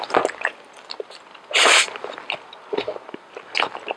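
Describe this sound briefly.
Close-up mouth sounds of a person eating spicy fire noodles: wet chewing with many small smacks and clicks.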